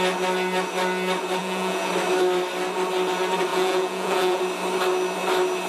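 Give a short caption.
Router motor of a multi-spindle gunstock duplicating carver running steadily at high speed, its row of bits cutting English walnut gunstock blanks for the final shaping.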